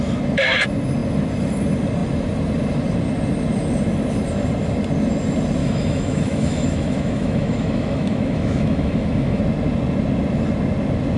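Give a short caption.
Empty autorack freight cars rolling past with a steady low rumble of steel wheels on rail.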